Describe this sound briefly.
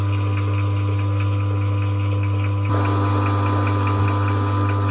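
Small lathe's electric motor running steadily with a strong low hum, the chuck spinning a wooden handle.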